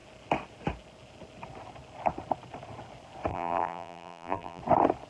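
Plastic DVD cases being handled and shuffled: a series of scattered clacks and knocks with a brief rustle partway through, the loudest clack near the end.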